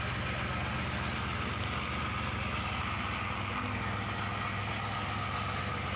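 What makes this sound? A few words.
boat engine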